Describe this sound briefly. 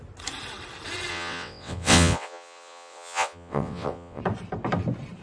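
Cabinet assembly work in short cut-together takes: a cordless drill driving screws, sharp nail-gun shots, and knocks and rattles of particleboard panels being handled.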